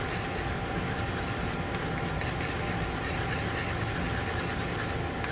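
Plastic palette knife mixing paint on a plastic palette lid: a soft, steady scraping and smearing.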